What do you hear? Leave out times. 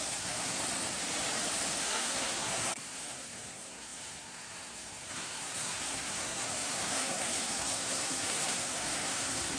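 Sea surf breaking and washing over rocks: a continuous rushing roar that swells and ebbs.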